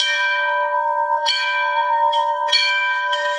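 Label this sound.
bell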